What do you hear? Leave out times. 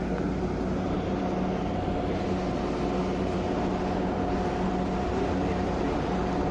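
Light-rail train heard from inside its driver's cab as it pulls away from a station: a steady electrical hum with a few held tones over even running noise.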